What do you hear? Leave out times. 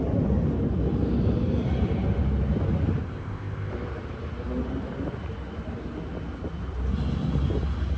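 Car driving on city streets, heard from inside.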